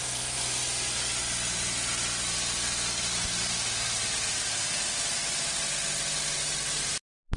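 Suzuki Lapin HE21S's K6A three-cylinder engine idling steadily with a strong hiss-like noise over the engine note, which the owner puts down to a water pump whose shaft has axial play. The sound cuts off abruptly near the end, and a loud sudden sound follows.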